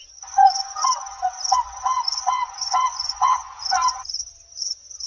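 Crickets chirping in a pulsing rhythm, about two chirps a second. About half a second in, a run of short repeated animal calls joins them, about three a second, and stops about four seconds in.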